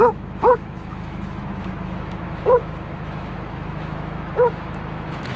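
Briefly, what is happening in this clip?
A dog gives four short, high barks.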